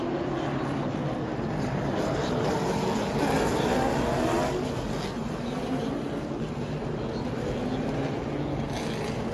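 Pack of late model stock car V8 engines running together as the field circles at pace speed behind the pace car. The pitch rises as a group of cars passes, then drops away about four and a half seconds in.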